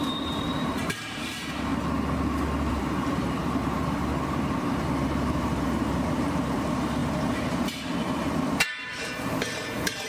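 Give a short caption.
A steady, loud rushing din for most of the clip.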